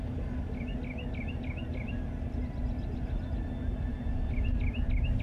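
A songbird sings a short phrase of about six quick repeated notes, twice, some four seconds apart, over a steady low rumble that grows louder near the end.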